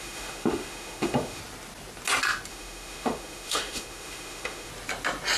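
A 20-bore Beretta Silver Pigeon over-and-under shotgun being taken apart by hand: a string of about eight separate metal-and-wood clicks and clacks, the sharpest a little over one and a half seconds in.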